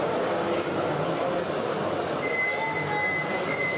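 Model train running on a layout amid the steady chatter of a busy exhibition hall. A thin, steady high squeal sets in a little past halfway and holds.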